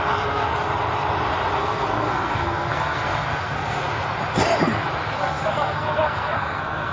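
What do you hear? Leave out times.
Steady outdoor background noise with a low hum under it during a youth soccer game.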